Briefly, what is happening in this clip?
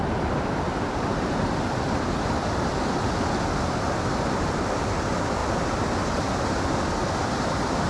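Steady rush of creek water flowing over a riffle, close to the microphone.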